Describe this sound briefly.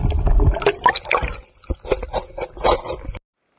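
Water splashing and sloshing around a camera at the surface, mixed with a diver's heavy breathing through a snorkel, in loud irregular bursts.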